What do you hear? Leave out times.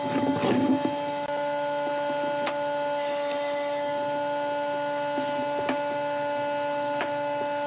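Steady hum of a workshop machine's electric motor running.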